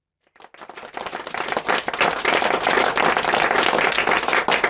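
An audience applauding, with many hands clapping at once: it starts from silence about half a second in, swells up, and begins to thin out near the end.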